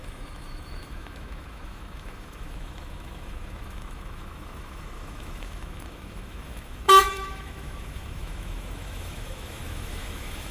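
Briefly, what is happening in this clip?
Steady city street traffic. A single short vehicle-horn toot.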